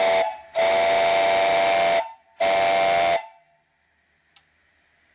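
Brass steam whistle on a homemade vertical boiler blown in four blasts: two short toots, a long blast of about a second and a half, and a shorter last one. Each is a loud, steady shrill tone over hissing steam, and the whistling stops about three and a half seconds in.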